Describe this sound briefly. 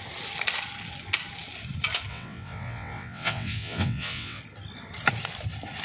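A hand tool scraping and knocking into a dry dirt bank.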